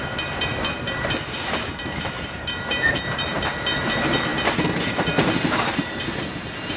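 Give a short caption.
Freight cars rolling past with wheel and rail noise, under the rapid, steady ringing of a level-crossing bell.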